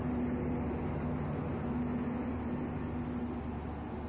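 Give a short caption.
Diesel generator set in an Indian Railways LHB power car running steadily: a constant engine hum with a deep, even drone.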